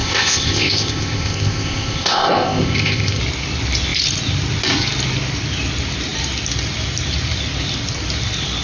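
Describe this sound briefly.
Balls of banana bread dough deep-frying in hot oil in a wok, a steady sizzle, with a few clinks of a metal spatula against the wok as they are turned.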